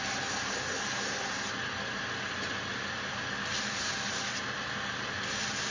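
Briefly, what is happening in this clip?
A shoe repair finishing machine runs steadily with a constant whine while a piece of leather is held against its spinning sanding wheel. The rasp of the sanding breaks off briefly several times as the leather is lifted away from the wheel.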